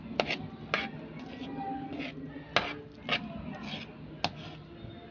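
Metal spoon stirring thick mashed sweet potato and condensed milk in a metal wok, clinking and scraping against the pan at irregular intervals.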